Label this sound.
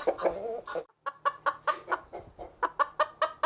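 chicken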